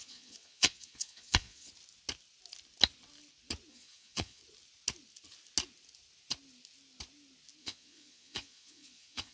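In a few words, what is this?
chopping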